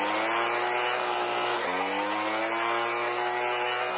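Leaf blower motor spinning up to a steady pitch, dropping off briefly about two seconds in and spinning straight back up.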